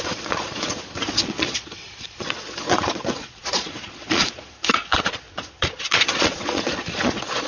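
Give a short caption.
Handling noises of roller derby gear being packed into a skate backpack: irregular rustles and knocks as pads and quad roller skates are pushed in and strapped on.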